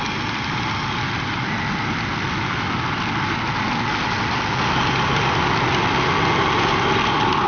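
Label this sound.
hammer knife mower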